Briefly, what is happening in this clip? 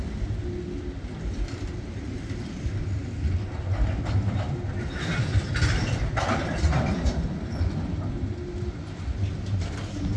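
Loaded Herzog ballast hopper cars of a freight train rolling past close by.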